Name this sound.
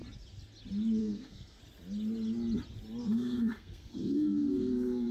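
cattle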